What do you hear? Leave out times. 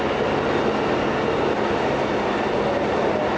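Amtrak Coast Starlight passenger train led by a GE P42DC diesel locomotive, approaching and passing. The locomotive's rumble grows louder.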